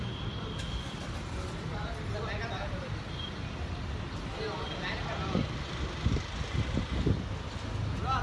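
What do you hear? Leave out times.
Steady city road traffic, a low rumble of passing vehicles.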